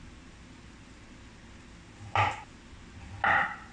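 A kitchen knife cutting through avocado and knocking down onto a wooden cutting board twice, about a second apart, each a short sharp knock.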